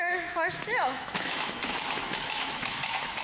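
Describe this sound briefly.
Light knocks and shuffling footsteps on a wooden stage floor.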